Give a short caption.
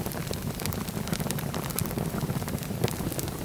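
Melting plastic of a rotary dial telephone burning in open flames, crackling and sizzling with scattered sharp pops.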